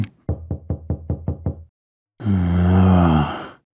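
A rapid run of about nine knocks on a door, a servant knocking. About half a second after the knocking stops, a man's voice makes one long, low wordless sound.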